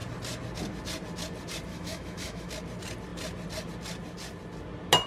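Lime being zested on a fine handheld rasp grater: even rasping strokes, about five a second. Near the end a few loud, sharp, ringing taps break in.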